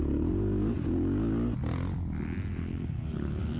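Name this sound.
dirt bike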